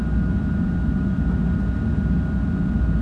SBG, Carrer Vell - Noche
Un motor en un sótano y el tráfico atravesando el pueblo. Los coches hacen saltar a su paso las rejas del alcantarillado.